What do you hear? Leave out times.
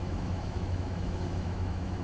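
Aircraft engine drone.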